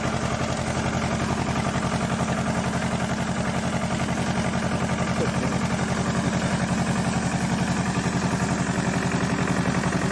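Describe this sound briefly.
Farm tractor engine running steadily close by.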